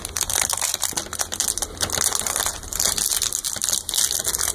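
Shiny candy wrapper on a fun-size Twix being crinkled and torn open by hand: a dense, irregular run of sharp crackles.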